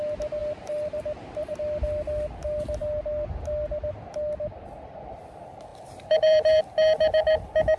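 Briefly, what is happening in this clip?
Morse code (CW) from a portable ham transceiver, an Elecraft KX2 on a QRP summit activation: a single pitch keyed on and off in dits and dahs. A softer run of code plays first.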